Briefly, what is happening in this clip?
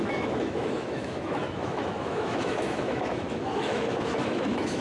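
Freight cars (lumber-loaded centerbeam flatcars and tank cars) rolling past at trackside, a steady rumble of steel wheels on rail with repeated clicking over the rail joints.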